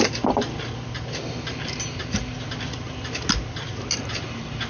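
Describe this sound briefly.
Irregular small metallic clicks and taps as brass clock-movement parts and hand tools are handled during reassembly, over a steady low hum.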